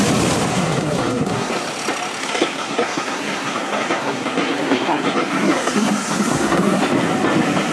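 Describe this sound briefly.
Brush Type 2 Class 31 diesel locomotive No. 5518, with its English Electric engine, running loud as it pulls past with a faint rising whine.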